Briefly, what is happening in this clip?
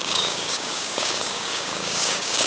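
Domestic cat purring steadily while being stroked, its face pressed close to the microphone.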